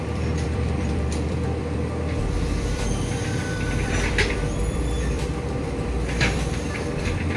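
A steady low mechanical drone, like a running engine, with a few sharp snaps and cracks in the second half.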